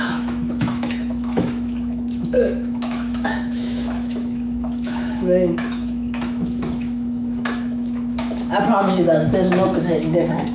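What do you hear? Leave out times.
Eating and drinking at a table: utensils tap and click against plastic bowls and cups in scattered small knocks over a steady low hum.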